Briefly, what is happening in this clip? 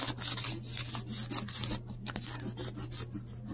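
A peeled wax crayon held sideways, rubbed briskly back and forth over paper laid on a leaf.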